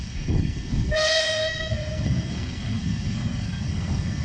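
Bulleid West Country class steam locomotive 34092 City of Wells sounding one short whistle blast about a second in, over the steady low rumble of the engine running tender-first past.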